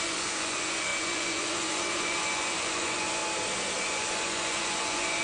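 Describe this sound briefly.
Eureka Powerline Gold 12-amp hard-bag upright vacuum running loudly and steadily, with a constant motor whine.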